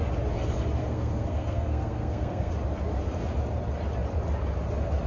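Scania OmniCity bus under way, heard from inside at the front: a steady low engine drone with road noise.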